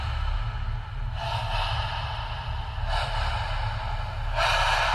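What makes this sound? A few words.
breathing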